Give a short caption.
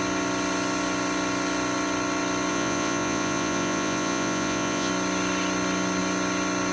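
Pressure washer running steadily, a constant machine hum with the hiss of its spray on a car wheel.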